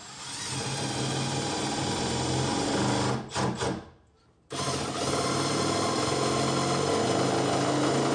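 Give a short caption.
Milwaukee cordless drill-driver driving long screws into cabinet and wall blocking.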